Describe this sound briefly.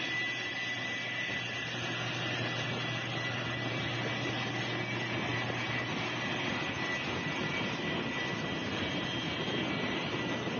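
Jet airliner taxiing, the McDonnell Douglas MD-80's rear-mounted turbofan engines running steadily at low power with a high-pitched whine.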